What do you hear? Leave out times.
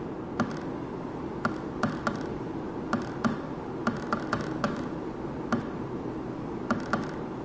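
Buttons of a handheld scientific calculator being pressed one at a time.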